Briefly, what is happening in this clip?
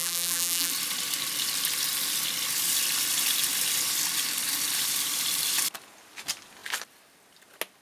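Herring fillets frying in a pan on a gas canister camp stove.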